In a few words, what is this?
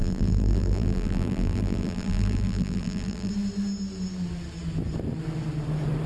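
model aircraft motor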